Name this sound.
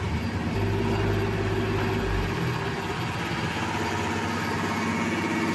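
pile driver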